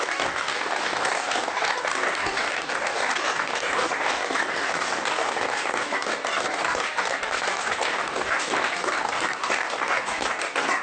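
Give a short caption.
Audience applauding: dense, steady clapping from a room full of people at the close of a lecture.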